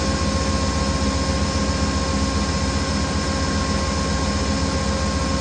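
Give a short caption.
Diesel locomotive engine running steadily.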